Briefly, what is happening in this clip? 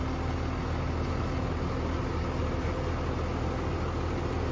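Heavy farm-machinery diesel engine running steadily.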